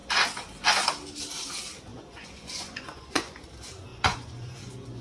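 Salt being shaken from a container onto raw ground turkey in several short bursts, followed by a few sharp clicks of seasoning containers handled on the counter.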